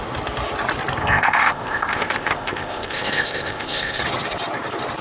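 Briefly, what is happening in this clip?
Marker tip scratching across coloring-book paper in short back-and-forth strokes.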